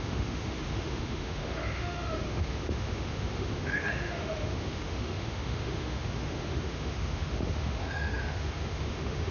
Soundscapes > Nature
Whining Ru 07/09/2022
animal, cat, cat-sound, field-recording, kitten, kitty, pet, purr, purring